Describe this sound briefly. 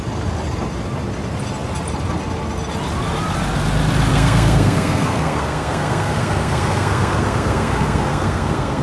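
Diesel railcar train with Cummins NTA855-R1 engines, one under each car, running slowly past at close range over a steel truss bridge.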